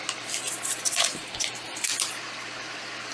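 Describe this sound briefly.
Packs and cards of 2020 Panini Select soccer being handled and opened: scattered short crinkles and clicks of foil wrappers and card stock.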